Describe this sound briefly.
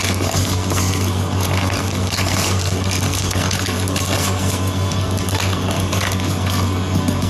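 Roasted flaked almonds rustling and crunching lightly as they are picked from a plastic tub and pressed by hand onto the side of a cake. The rustling is densest in the first two-thirds and thins out later. A steady low hum runs underneath.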